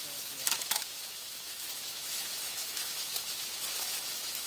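Food sizzling steadily in a frying pan, with two sharp clicks within the first second.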